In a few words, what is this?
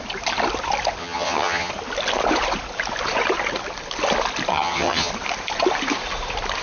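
water splashing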